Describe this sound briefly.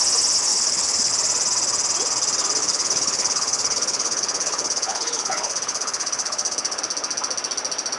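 A chorus of cicadas buzzing in a dense, high-pitched, fast-pulsing drone that slowly grows quieter, which the uploader puts down to the cicadas sensing someone nearby.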